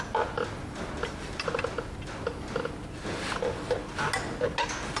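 Light metallic clicks and clinks of a tractor dual clutch assembly being handled and seated against the flywheel, with two sharper metal knocks near the end.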